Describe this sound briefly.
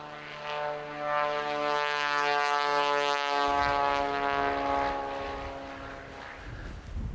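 Single-engine floatplane's propeller engine running at full power as it takes off from the water.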